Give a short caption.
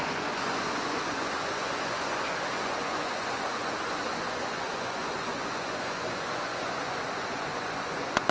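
Waterfall pouring off a rock ledge into a pool, a steady rush of falling water that slowly grows fainter.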